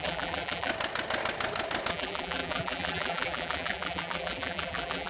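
1949 John Deere Model BW tractor's two-cylinder engine running at low speed under way, a steady string of exhaust pops at about seven a second.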